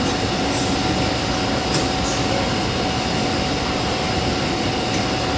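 Steady air-conditioning hum with a faint constant tone, heard inside a stopped MTR M-Train car with its doors open to the platform. A couple of faint ticks sound near the start and about one and a half seconds in.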